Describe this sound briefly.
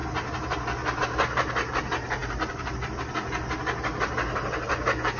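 Handheld butane torch flame hissing steadily with a fluttering crackle as it is passed over wet acrylic paint to raise cells.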